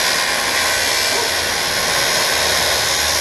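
Handheld power saw cutting through 2-inch square steel tubing: a loud, steady noise of blade on metal that stops abruptly shortly before the end.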